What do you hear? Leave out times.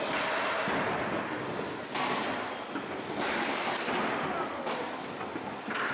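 Featherweight combat robots' electric motors running in a loud, rough whir, with several sudden louder surges of noise and thumps of robots striking the arena floor.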